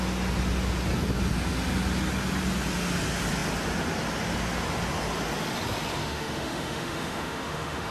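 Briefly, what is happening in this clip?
German two-tone fire-engine siren (Martinshorn) sounding, alternating high and low.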